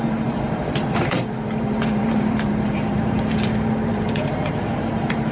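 Makeup being handled: one sharp click about one and a half seconds in and a few lighter taps, over a steady low hum.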